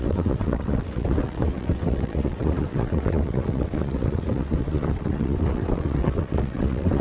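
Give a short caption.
Wind buffeting the microphone on a small open outboard-powered fishing boat running at speed.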